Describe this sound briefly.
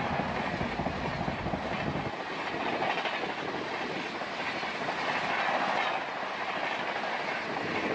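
Indian Railways express passenger coaches passing close at about 130 km/h: a continuous loud rush of wheels on rail, with clickety-clack over the rail joints.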